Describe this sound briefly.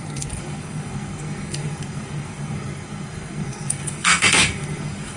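Scissors snipping small pieces of paper.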